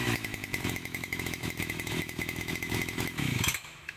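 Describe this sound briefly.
Robin 27 cc two-stroke brush cutter engine, just pull-started, runs at idle.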